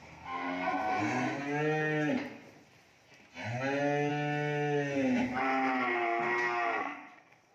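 Cattle mooing: two long calls, the second lasting about three and a half seconds and shifting in pitch partway through.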